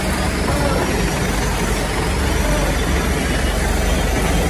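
Truck engine idling steadily, a constant low hum under an even mechanical rumble.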